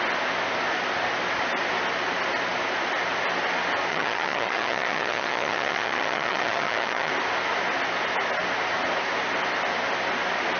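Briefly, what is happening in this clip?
Steady, even rush of aquarium water flow and aeration, with a faint low hum underneath.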